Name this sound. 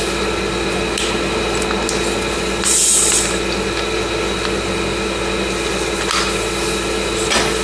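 impact wrench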